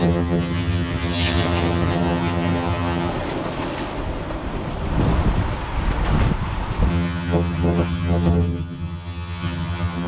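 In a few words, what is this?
wind noise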